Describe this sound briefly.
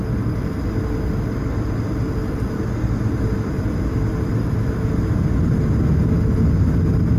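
Jet airliner cabin noise while taxiing.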